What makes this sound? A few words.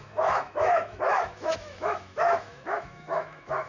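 sled dog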